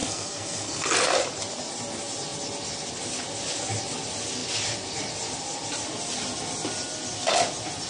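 Crushed ice tipped into a glass blender jar: a short clatter about half a second in and another, briefer one near the end.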